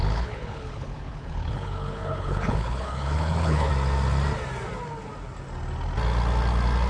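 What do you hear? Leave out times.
Kubota M8540 tractor's four-cylinder turbo diesel running under load as it pushes earth with a front dozer blade, the engine note rising and falling again and again as it labours and eases.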